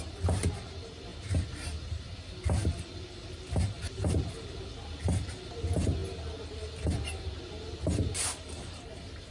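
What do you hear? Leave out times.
Chef's knife cutting chikuwa into pieces on a wooden cutting board.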